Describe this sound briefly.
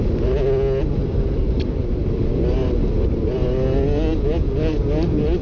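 A motocross bike's engine heard from the bike's onboard camera, its pitch repeatedly climbing and dropping back as the rider accelerates and shifts around a dirt track. A steady low rumble of wind and track noise sits under it.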